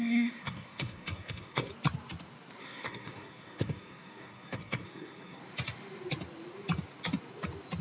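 Computer keyboard being typed on, irregular single keystrokes at a slow hunt-and-peck pace as a short title is entered.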